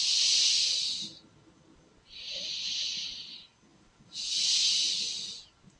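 A person breathing close to a microphone: three breaths, each about a second and a half long, coming roughly every two seconds, louder and softer in turn like in- and out-breaths.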